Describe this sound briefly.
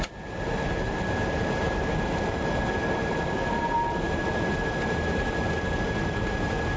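Steady cockpit noise of an Airbus A319 in flight.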